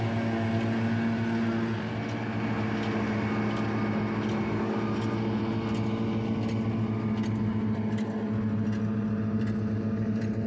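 Diesel engine of heavy harvest machinery running at steady revs, a constant hum whose pitch shifts once about one and a half seconds in.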